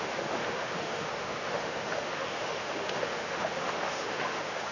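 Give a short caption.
Steady rush of flowing river water, with a few faint high ticks scattered through it.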